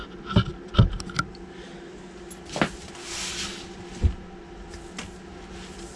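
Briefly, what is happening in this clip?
A large cardboard product box being handled and shifted on a workbench.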